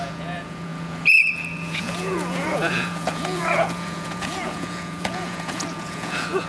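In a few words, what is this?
whistle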